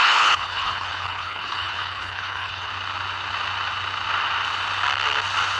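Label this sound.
spirit box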